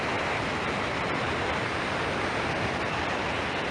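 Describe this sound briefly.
Steady hiss of background noise with no speech, and a few faint ticks.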